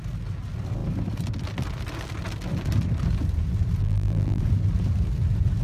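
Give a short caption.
Heavy rain on a moving car, heard from inside the cabin of a Peugeot 408, with a steady rumble of tyres on the wet road and the engine underneath.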